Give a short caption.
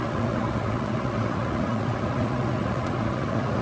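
Steady low machine hum with a faint hiss.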